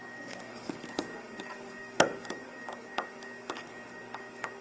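Small clicks and taps of a metal spring-bar tool and spring bar against a resin watch band and its metal end piece as the bar is worked into place, with one sharper click a little over two seconds in. A steady faint hum runs underneath.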